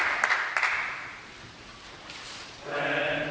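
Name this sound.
applause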